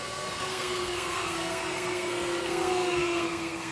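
Small engines of radio-controlled racing model airplanes buzzing overhead. One grows louder about three seconds in, then drops slightly in pitch as it passes.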